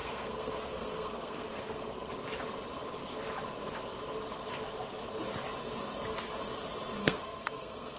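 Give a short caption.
Squid, mushrooms and vegetables frying in a large wok with a steady sizzle while a slotted spatula stirs and scrapes them.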